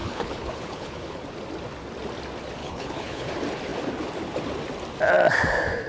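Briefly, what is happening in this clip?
Small waves surging and washing against a rock breakwater, with wind buffeting the microphone, swelling and easing in long waves.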